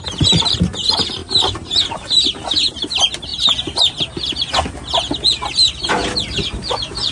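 A group of chicks peeping continuously: many short, high, downward-sliding peeps overlapping, several a second, with a few faint knocks and rustles of handling.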